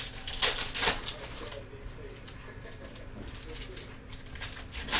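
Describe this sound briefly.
Plastic-foil trading-card pack wrappers crinkling and tearing as packs are opened by hand, in three short bursts.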